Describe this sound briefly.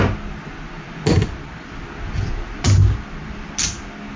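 Casino chips clicking together as they are picked up, stacked and set down on a felt craps layout.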